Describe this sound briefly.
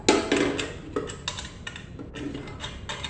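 Irregular clinks, knocks and rattles of metal parts being handled on a newly unboxed bandsaw, not running.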